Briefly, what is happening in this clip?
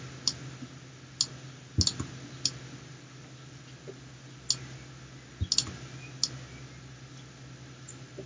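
Computer mouse clicking at irregular intervals, in single clicks and quick pairs or clusters, while clone-stamp strokes are laid down. A faint steady low hum runs underneath.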